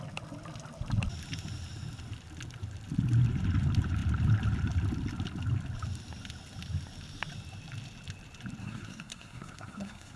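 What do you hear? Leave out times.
Scuba regulator exhaust bubbles underwater, heard through a GoPro's waterproof housing.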